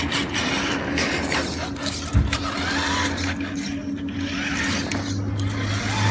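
Radio-controlled monster truck's motor and drivetrain whirring as it runs on concrete, with a steady hum and scattered clicks and scuffs.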